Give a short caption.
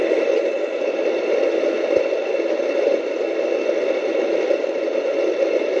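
Electric home flour mill (atta chakki) running steadily, grinding wheat grain into flour.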